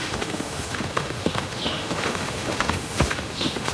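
Soft, irregular hoof steps of a donkey walking on dry dirt ground, with a few sharper knocks among them; the donkey is judged to be moving poorly on its left hind leg.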